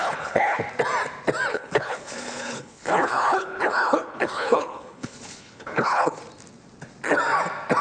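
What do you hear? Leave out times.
A man coughing in several harsh fits, each a quick run of coughs with short breaks between the fits.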